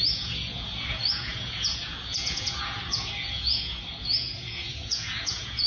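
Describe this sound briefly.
A forest bird chirping repeatedly.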